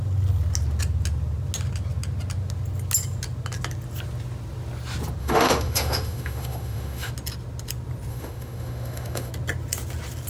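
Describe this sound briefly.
Small metal clicks and scrapes of a pick working a snap ring out of its groove in a CVT pulley, over a steady low hum.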